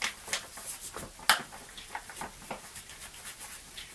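Flour being poured from a paper packet into a stainless steel bowl: faint rustling of the paper bag with irregular light crinkles and ticks, the sharpest about a second in, thinning out towards the end.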